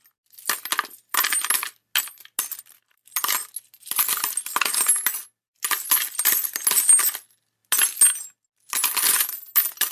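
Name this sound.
clinking sound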